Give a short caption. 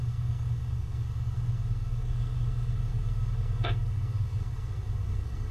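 Steady low hum.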